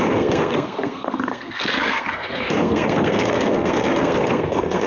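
A fireworks display going off: aerial shells bursting overhead with a dense, rapid crackling and popping that keeps on without a break.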